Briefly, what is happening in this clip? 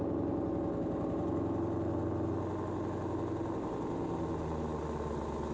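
2021 Shelby GT500's supercharged 5.2-litre V8 running at a fast idle just after starting up.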